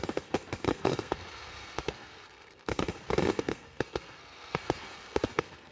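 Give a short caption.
Aerial fireworks bursting in quick succession.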